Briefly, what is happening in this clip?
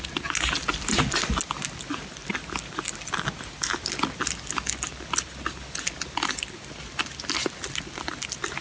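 Three-week-old pug puppies eating soft, wet minced food from a plate: a steady run of small smacking, licking and chewing clicks.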